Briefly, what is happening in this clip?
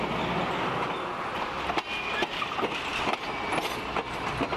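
EMD GP7 diesel locomotive.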